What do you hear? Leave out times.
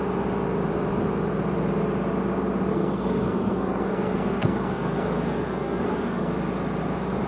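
Motorboat engine running steadily under way, a constant drone over a steady rushing hiss of wind and water.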